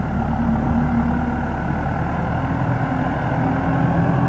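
Case JX95 tractor's diesel engine running steadily close by, its note rising slightly about three and a half seconds in.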